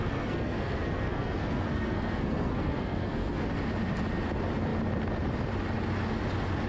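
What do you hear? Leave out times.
Container semi-truck driving at road speed: a steady diesel engine hum under continuous tyre and road noise.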